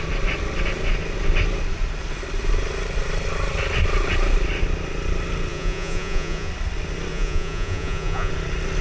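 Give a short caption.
Motorcycle engine running as the bike rides along, with wind buffeting the camera's microphone.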